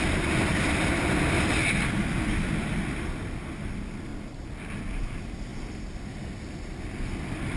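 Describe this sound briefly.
Steady rushing hiss of a rider sliding fast through deep powder snow, mixed with wind on the microphone.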